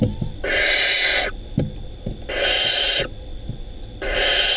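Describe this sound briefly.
Barn owl nestlings giving their rasping hiss calls, the food-begging 'snore' of young barn owls.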